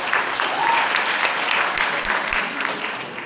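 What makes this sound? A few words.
applause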